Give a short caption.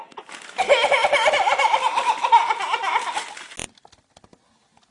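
A baby laughing in rapid, rhythmic giggles.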